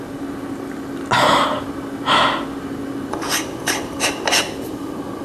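Handling noise from a screw-on camera add-on lens on a stone countertop: a knock a little under one and a half seconds in, a short rush of noise, then several short rasping scrapes as the lens is rubbed and worked by hand.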